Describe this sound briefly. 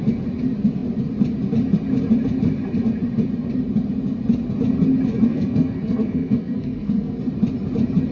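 SBB double-deck electric train rolling out of the station.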